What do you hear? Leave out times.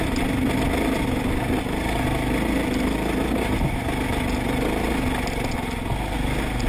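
Enduro dirt bike's engine running on a rocky trail, its revs rising and falling as the rider works the throttle, with occasional knocks from the bike over stones.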